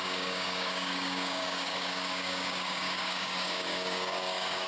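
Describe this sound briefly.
Wacker Neuson DPU3070 reversible vibratory plate compactor running steadily under its diesel engine, the vibrating plate working over loose crushed stone. A loud, even hum with a dense rattling hiss, unchanged throughout.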